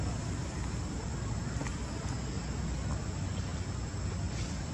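Steady outdoor background noise: a low rumble with a faint, steady high insect drone over it.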